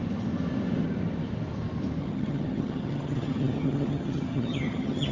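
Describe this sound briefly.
Jet engine noise from an Emirates Boeing 777 passing overhead, a steady low rumble.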